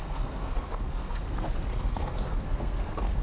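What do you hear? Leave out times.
Car driving on a rough gravel road: a steady low rumble from the tyres and engine, with many small crackles from stones under the tyres.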